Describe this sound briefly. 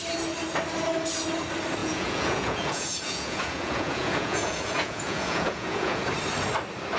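Hopper wagons of the Penrice limestone train ('the Stonie') rolling past close by: a steady heavy rumble and clatter of steel wheels on the rails, with high-pitched wheel squeal coming and going.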